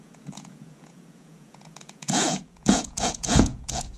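Short bursts from a corded impact drill driving a screw into a bookcase panel: five or six brief grinding runs, each a fraction of a second, starting about two seconds in, as the screw is seated.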